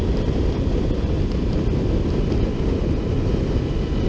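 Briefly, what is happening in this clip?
Motorcycle running at road speed, heard from a camera on its fairing with heavy wind rush.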